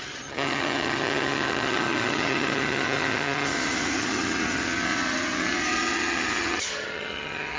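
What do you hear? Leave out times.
Horizontal bandsaw with a coarse-tooth blade cutting through a 6¼-inch 6061 aluminum round bar: a steady sawing noise with ringing tones.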